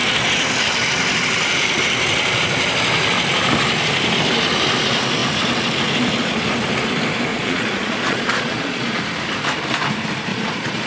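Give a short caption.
Several Plarail battery-powered toy Shinkansen trains running on plastic track.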